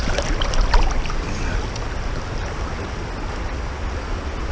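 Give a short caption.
Steady rush of flowing river water.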